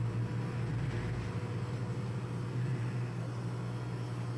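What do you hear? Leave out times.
Steady low mechanical hum of running store equipment.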